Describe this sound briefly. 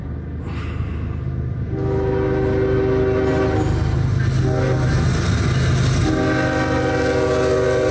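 Freight train's diesel locomotive horn sounding a series of multi-tone blasts for a grade crossing, the last one long.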